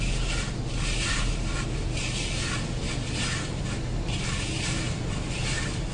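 A hand rubbing and scraping crumbly browned khoa and powdered sugar against the bottom of a metal kadhai while mixing, a rough gritty sound in repeated strokes, over a steady low hum.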